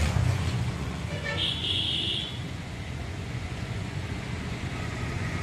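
Road traffic with a steady low rumble, and one short high-pitched vehicle horn toot about one and a half seconds in, lasting about a second.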